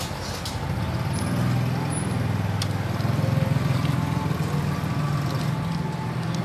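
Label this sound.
engine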